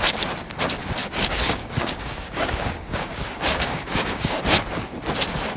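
Footsteps on a dirt forest path strewn with dry fallen leaves, about two steps a second, each with a scuff and crunch of leaf litter.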